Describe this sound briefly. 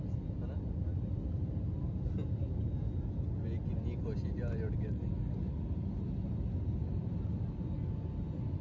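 Jet airliner cabin noise: engines and airflow making a loud, steady low rumble.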